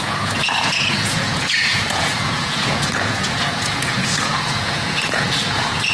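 Pickleball paddles hitting a plastic pickleball in a rally at the net: about half a dozen sharp pops at uneven intervals, over a steady low murmur from the crowd.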